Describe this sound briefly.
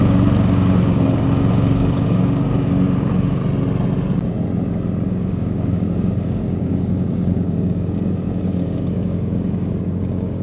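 Honda-engined A-POWER self-propelled petrol lawn mower running steadily while mowing grass.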